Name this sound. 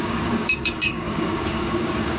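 ladle on wok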